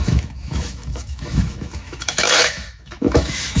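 A small cardboard shipping box being closed by hand: soft rubbing and light knocks of the flaps, with one short loud rasp a little past two seconds in.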